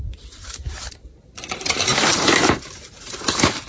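Handling noise from strands of beads and their paper tags: a stretch of rustling with small clicks starting about one and a half seconds in, and two sharp clacks near the end.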